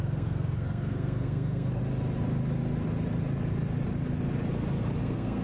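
A single sharp knock at the start, a cricket bat striking the ball, then a Royal Enfield 350 single-cylinder motorcycle engine running steadily at a low pitch while the bike cruises along the road.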